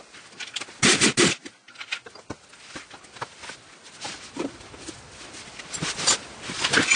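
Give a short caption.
Socket extensions and tools clattering and scraping against the transmission under a car as hands work up to the top bolts, in a few short bursts of rapid knocking and clicking.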